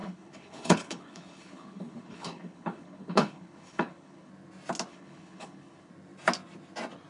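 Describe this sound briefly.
Kitchen knife chopping a carrot into chunks on a plastic cutting board.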